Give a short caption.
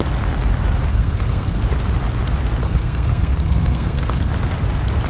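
Steady rain falling.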